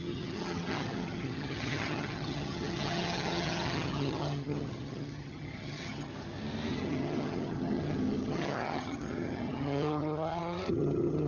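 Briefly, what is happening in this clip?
A group of superbike engines idling and being revved, their pitch rising and falling as the bikes move off.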